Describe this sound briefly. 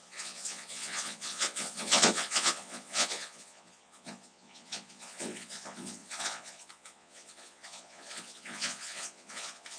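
A plastic bag and loose polystyrene foam beads crinkling and rustling as they are handled, in irregular bursts with short pauses.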